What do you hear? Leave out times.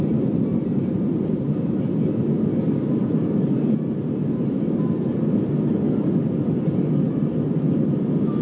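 Steady, loud cabin noise of an Airbus A320 in its climb after takeoff: the jet engines and rushing airflow heard from inside the passenger cabin, a low even roar that does not change.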